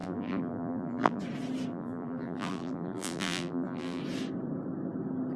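Kitchen knife slicing and scraping the peel off dragon fruit pieces on a wooden cutting board: a sharp tap about a second in, then four short scraping strokes.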